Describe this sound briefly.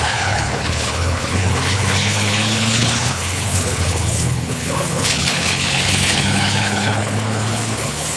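Turbodiesel racing trucks running hard past at speed, their engine notes rising and falling through gear changes, with tyre and gravel noise.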